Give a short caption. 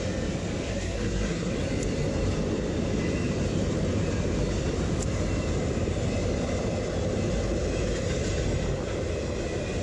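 Freight train of double-stacked container cars crossing a railroad bridge, its wheels running steadily on the rails in a loud, continuous rumble.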